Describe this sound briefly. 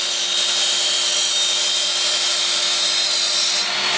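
Work Sharp Ken Onion Edition belt sharpener running with its coarse belt grinding a machete's steel edge: a steady grinding hiss over the motor's hum.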